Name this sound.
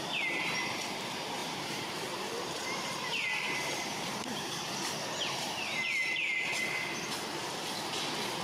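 animal calls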